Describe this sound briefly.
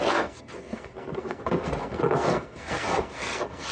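Cardboard Priority Mail box being handled and its flaps folded in.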